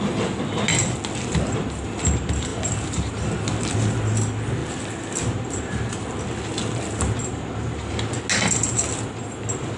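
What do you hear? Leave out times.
A hand mixing and kneading mashed potato with soaked flattened rice in a steel plate: irregular soft squishing and rustling, with several sharp metallic clinks against the plate.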